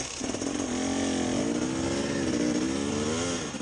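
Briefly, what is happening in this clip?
Enduro dirt bike engine revving up and down while climbing a steep, leaf-covered trail, the pitch rising and falling again and again with short throttle-offs.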